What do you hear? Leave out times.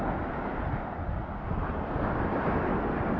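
Surf washing onto a sandy beach, the noise swelling and easing with the waves, over wind buffeting the microphone.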